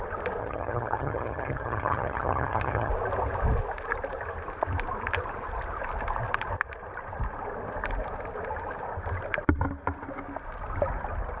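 Underwater noise picked up through a camera housing: a steady rushing and bubbling from scuba divers' exhaled air, with scattered clicks and a deep rumble.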